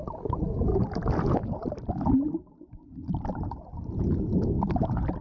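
Muffled, low rumbling and gurgling of seawater from under the surface, with scattered small clicks. The level dips briefly about halfway through, then returns.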